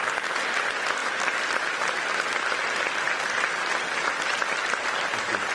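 A large hall audience applauding steadily: a dense, even patter of many hands clapping.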